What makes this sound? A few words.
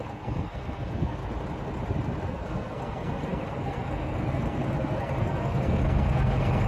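backhoe engine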